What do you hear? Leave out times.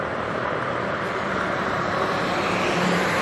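Highway traffic.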